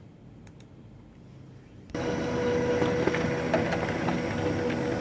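Samsung ML-2525 laser printer starting up suddenly about two seconds in, after a couple of faint clicks. It then runs steadily with a hum and light ticks as it pulls and prints a page. The page feeds normally, the pickup solenoid having been fixed with a small sticker so that it no longer keeps pulling paper continuously.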